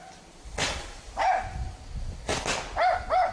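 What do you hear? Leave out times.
A ground-launched firework, of the roman-candle or comet kind, firing shot after shot into the air.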